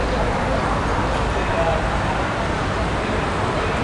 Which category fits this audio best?
Soundscapes > Urban